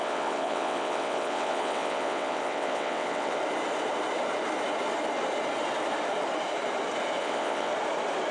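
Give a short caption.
Empty iron ore gondola wagons of a freight train rolling past close by: a loud, steady noise of steel wheels running on the rails.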